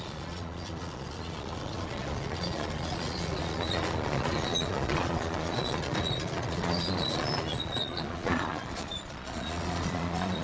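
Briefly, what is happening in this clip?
Caterpillar D8 crawler dozer's diesel engine running under load, its steel tracks clanking and squealing high-pitched. It gets louder as it passes close.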